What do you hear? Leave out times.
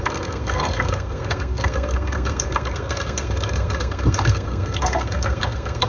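A thin stream of tap water trickles into a stainless steel kitchen sink while a cat laps from it, with scattered small drips and ticks.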